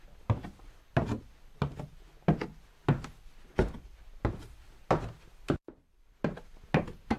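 A steady series of dull knocks at an even walking pace, about three every two seconds, with a brief pause about five and a half seconds in.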